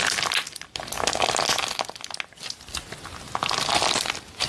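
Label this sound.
slime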